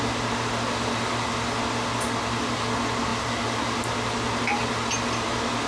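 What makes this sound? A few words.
electrical hum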